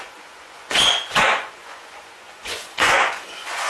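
A large piece of water-rotted plywood subfloor being pried up off the joists by hand, cracking and creaking as it tears free, in several sharp cracks; the loudest come about a second in, just after, and about three seconds in, one with a brief high squeal.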